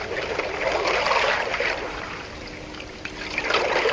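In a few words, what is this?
water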